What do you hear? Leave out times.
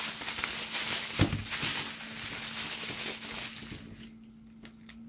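Plastic bubble wrap crinkling and rustling as it is unwrapped by hand.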